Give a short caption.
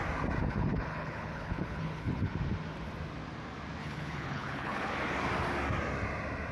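Road traffic: several cars passing one after another, each swelling and fading, with wind rumbling on the microphone.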